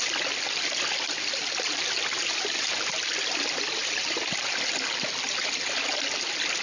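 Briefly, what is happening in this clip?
Small woodland brook running and trickling over stones.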